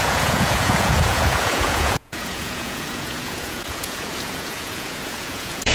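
Muddy floodwater rushing past debris, a steady rush with a low rumble. It breaks off for a moment a little under two and a half seconds in and comes back quieter, and a louder hiss starts near the end.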